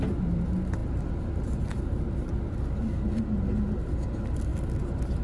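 Steady rumble inside a moving vehicle's cabin, with the crinkle and crackle of plastic cling film being peeled off a food tray by hand.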